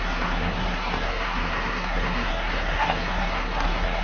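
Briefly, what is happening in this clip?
Grey wolves feeding on a carcass: scattered clicks and crunches of chewing and tearing meat over a steady hiss and hum.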